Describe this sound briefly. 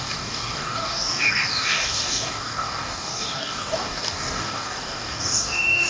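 Wild birds giving short high chirps and whistles over a steady high-pitched insect drone.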